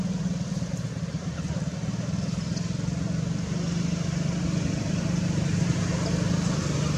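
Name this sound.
engine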